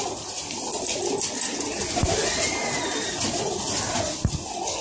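Domestic pigeons cooing in a low, steady murmur, with two short clicks about two and four and a half seconds in.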